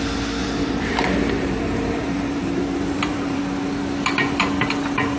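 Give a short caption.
Scattered clicks and light metal knocks as a wire is handled and clamped into the metal jaws of a manual pull tester.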